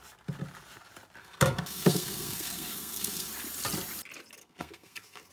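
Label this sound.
water tap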